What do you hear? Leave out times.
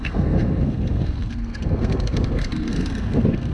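Gusty wind buffeting the microphone, heavy at the low end.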